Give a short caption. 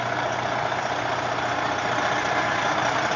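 Semi-truck's diesel engine running steadily.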